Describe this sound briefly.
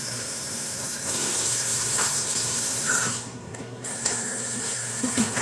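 Hot water running from a kitchen tap into a plastic cup.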